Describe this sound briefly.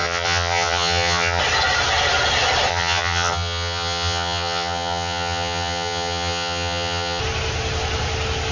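Jasic Cut 45 plasma cutter on a DIY CNC table cutting steel sheet. The arc strikes with a sharp click.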